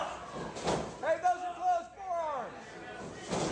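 Wrestling in a ring: a sharp hit about a second in and another near the end, with a long shouted voice between them that falls in pitch as it fades.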